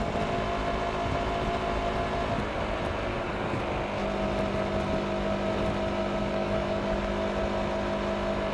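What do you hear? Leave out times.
Kawasaki Ninja 650's parallel-twin engine running at a steady cruising speed under the rush of wind and road noise.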